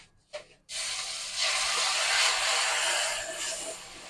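Hot water poured onto ghee-roasted semolina in a hot kadhai, hissing and sizzling. It starts suddenly about a second in, is loudest in the middle, then dies down, with a few light clicks before it.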